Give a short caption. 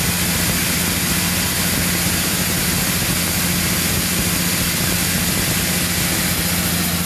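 Large sawmill band saw running steadily, its blade ripping lengthwise through a big dried tamarind log: a constant low machine hum under the hiss of the cut.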